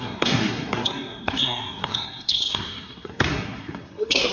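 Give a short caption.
A basketball bouncing on a hardwood gym floor during play, with repeated short high sneaker squeaks as players cut and plant their feet.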